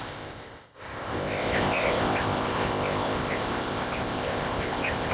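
Steady outdoor background noise with no clear source, fading to silence about half a second in and coming back up, with a few faint short high chirps.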